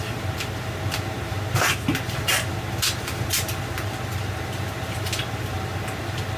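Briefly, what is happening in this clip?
Hands fitting a self-adhesive foam 3D brick wall panel: a handful of sharp taps and clicks.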